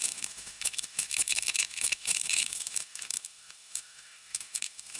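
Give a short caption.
Hands handling and fitting small parts: scattered light clicks, taps and scrapes, irregular throughout, over faint steady high-pitched tones.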